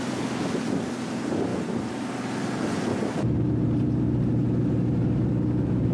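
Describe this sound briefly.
A fishing boat's engine running steadily under way.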